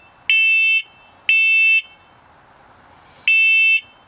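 First Alert combination smoke and carbon monoxide alarm sounding its self-test: loud, shrill half-second beeps in the three-beep smoke-alarm pattern, two beeps a second apart, a pause of about a second and a half, then the next set of beeps starting.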